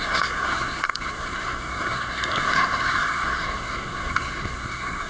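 Swimmers' splashing and water lapping against a camera held at the waterline of a swimming pool. There is a sharp knock about half a second in and a louder one about a second in.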